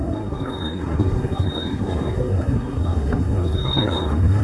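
Steady low rumble of vehicle engines boarding a roll-on/roll-off ferry over its steel ramp, with a thin high squeal that comes and goes above it and a short click about three seconds in.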